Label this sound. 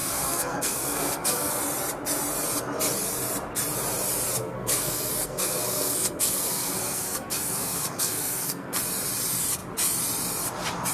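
spray can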